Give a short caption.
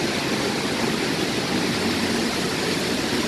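Steady rushing ambient noise with no distinct events.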